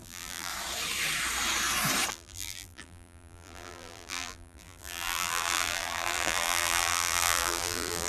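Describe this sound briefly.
Freshly sharpened single-bevel sashimi knife slicing through printed paper as a sharpness test.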